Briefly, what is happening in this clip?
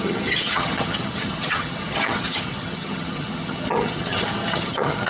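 Scattered light clicks and scrapes of painting tools being handled at a palette table, over a low steady hum.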